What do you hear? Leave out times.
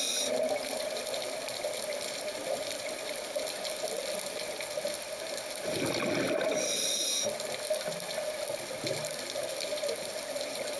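Scuba diver's breathing heard underwater through the camera.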